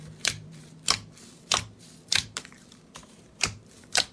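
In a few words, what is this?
slime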